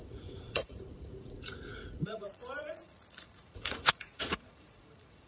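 Scattered sharp clicks and crinkles from a plastic chip bag and a glass jar being handled and moved on a table, with a short hummed vocal sound near the middle.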